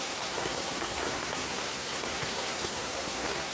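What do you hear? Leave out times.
Heavy rain falling onto the running water of a flooded trail: a steady, dense hiss made of countless small drop ticks.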